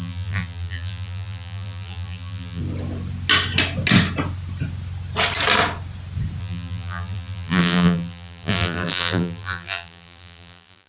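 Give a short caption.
K'nex plastic rods and connectors being handled and snapped together.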